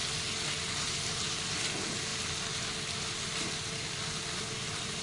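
Onion-tomato masala sizzling steadily in a frying pan as it is stirred with a wooden spatula, a little water just added to it. The sound cuts out for a moment at the very start.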